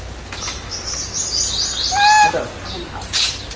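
Long-tailed macaque giving a single short coo call about halfway through, one clear pitched note. A run of faint high chirps comes just before it, and a brief knock near the end.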